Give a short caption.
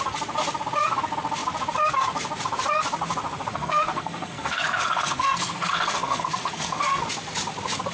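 Chickens clucking in a run of short repeated calls, over the scratchy back-and-forth strokes of a broom sweeping bare dirt.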